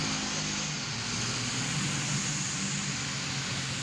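Modified pulling tractor's engines at full throttle as it drags the sled, loud and steady, with a high whine over the engine note.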